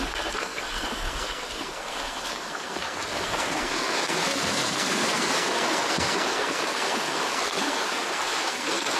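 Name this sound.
sea waves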